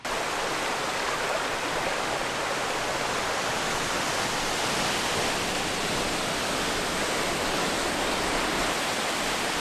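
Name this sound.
waterfall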